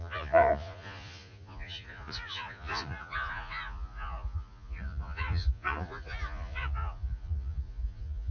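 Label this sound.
animal calls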